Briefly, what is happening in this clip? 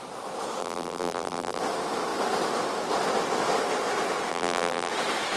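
Surf breaking on a sandy beach and washing up the shore.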